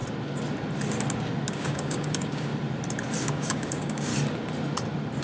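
Typing on a computer keyboard: a quick, irregular run of key clicks, over a steady low hum.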